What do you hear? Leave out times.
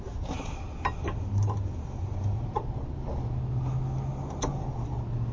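Light clicks and clinks of brake pads and their small metal hardware being handled.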